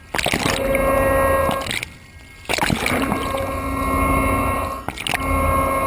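Water sloshing and slapping around a camera just under the sea surface, with three sharp splashes and two brief muffled drop-outs as it bobs at the waterline. Behind this a steady hum made of several even tones runs through the water, the sound of the research ship's machinery heard underwater.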